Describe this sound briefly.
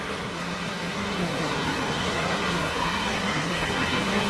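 Alstom Coradia LINT 54 diesel railcar pulling into a station, its diesel engine running with a low rumble that grows louder as it approaches.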